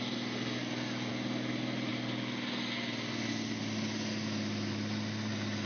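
Farm tractor's diesel engine running steadily under load as it pulls a weight-transfer sled in a tractor pull.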